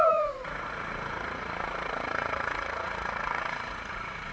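A loud falling-pitched yell cuts off about half a second in. A steady engine drone with a low hum follows.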